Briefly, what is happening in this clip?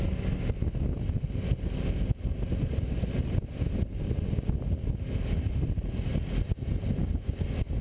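Motorcycle riding on the road: wind buffeting the on-bike camera's microphone over the engine.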